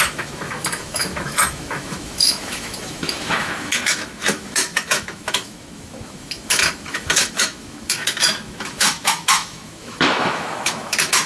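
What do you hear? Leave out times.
Gunshots from other shooters on a busy range.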